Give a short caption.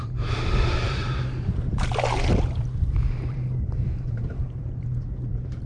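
Wind rumbling on the microphone of a kayak at sea, with water lapping at the hull.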